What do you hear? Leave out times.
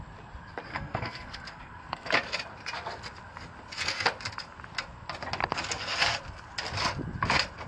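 Solar blanket reel tube segments being slid into each other and handled.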